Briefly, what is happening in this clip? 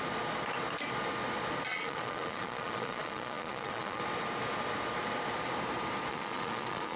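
Steady whirr of a small fan on a soldering bench, a constant hiss with a steady hum tone.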